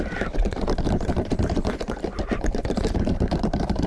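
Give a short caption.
A pink ridged plastic ring toy handled close to the microphones: squeezed, twisted and tapped by fingers, making a dense run of quick crackly clicks and taps.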